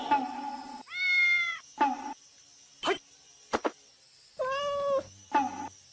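Domestic cat meowing: two long, drawn-out calls, the first about half a second in and a shorter one about three and a half seconds later. A few short clicks fall between them.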